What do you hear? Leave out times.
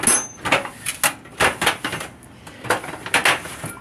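Kitchen items being handled and set down on a countertop: a string of sharp clicks and knocks.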